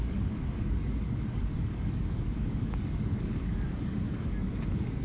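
Jet airliner cabin noise on landing approach: a steady low rumble of the engines and rushing airflow, heard from a window seat beside the engine.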